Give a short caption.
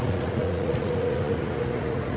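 Steady road traffic noise, with a vehicle engine hum that sinks slowly in pitch.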